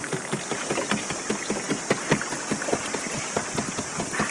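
Choppy water lapping and splashing against the hull of a small boat, a dense patter of little splashes over a steady hiss.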